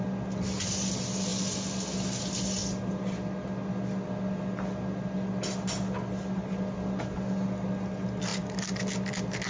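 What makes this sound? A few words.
knife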